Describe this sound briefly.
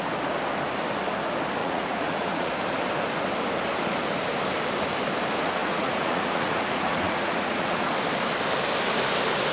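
Muddy floodwater rushing down a ravine running full in spate after torrential rain, a steady, even noise of water.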